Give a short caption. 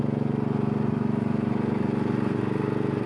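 Small gasoline engine of a walk-behind trail mower running steadily.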